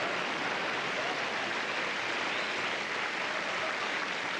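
Audience applauding and laughing, a steady sound of many hands clapping.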